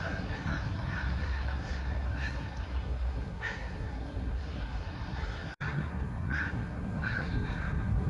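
Birds calling repeatedly in short harsh calls over a steady low rumble. The sound drops out for an instant about five and a half seconds in.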